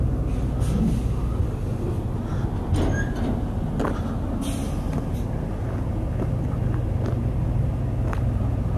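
Steady low rumble of an idling heavy-truck diesel engine, with a few scattered short clicks and knocks over it.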